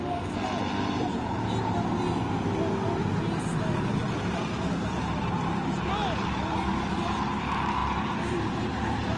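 A pack of short-track race cars running laps on a paved oval, several engines at speed blending into one steady, loud drone that swells as the cars come past.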